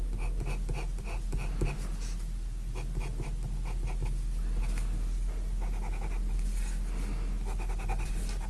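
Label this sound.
pencil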